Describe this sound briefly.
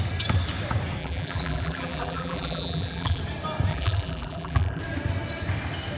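Basketball bouncing on a hardwood gym court with short sharp knocks as players dribble, over a background of players' and spectators' voices, all echoing in a large sports hall.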